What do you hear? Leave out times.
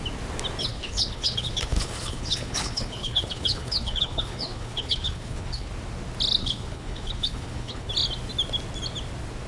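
Baby chicks peeping: a continual stream of short, high cheeps, some in quick runs.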